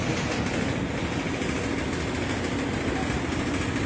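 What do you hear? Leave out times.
Engine running steadily, a loud constant mechanical noise.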